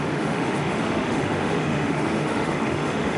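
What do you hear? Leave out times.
Large lathe deep-hole boring an Inconel 625 bar, with the workpiece turning and flood coolant gushing out of the bore with the turnings: a loud, steady machining and splashing noise.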